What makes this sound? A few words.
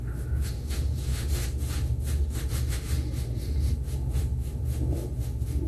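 shaving brush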